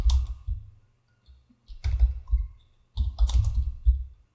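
Computer keyboard being typed on in three short runs of keystrokes, spelling out a folder name, with quiet gaps between the runs.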